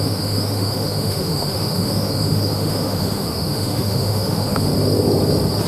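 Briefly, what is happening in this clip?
Steady, high-pitched insect chorus, like crickets trilling continuously, over faint low background noise.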